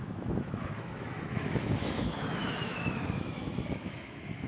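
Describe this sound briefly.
A large military transport helicopter's turbine engines and rotor running.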